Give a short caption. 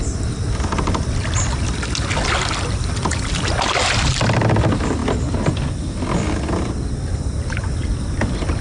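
Water splashing beside a kayak as a hooked bass thrashes at the surface and is netted, coming in three louder noisy bursts over a steady low rumble.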